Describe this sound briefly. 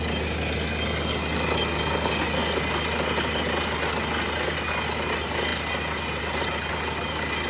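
Truck-mounted borewell drilling rig running steadily with a constant low hum, while air-blown water and rock cuttings spray out of the bore and splash onto the ground.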